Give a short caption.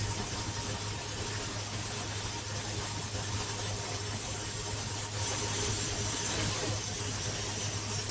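Portable generator running steadily: a low hum under a steady hiss.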